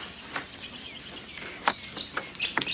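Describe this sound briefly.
Birds chirping over a dense run of irregular sharp ticks and taps.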